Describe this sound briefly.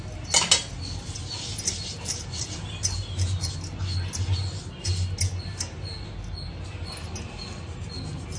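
Metal bangles on the wrist clinking in quick light jingles as a hand rubs oil over rolled-out chapati dough, with the soft rub of the palm on the dough.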